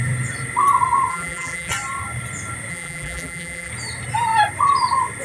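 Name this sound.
animal chirps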